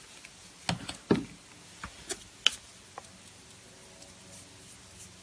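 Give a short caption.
Flat paintbrush taking up glue and brushing it onto a small square of card.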